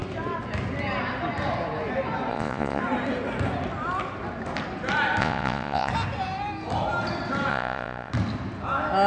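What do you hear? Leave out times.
Basketball dribbling and bouncing on a hardwood gym floor during play, with scattered voices of players and spectators, all echoing in a large gym.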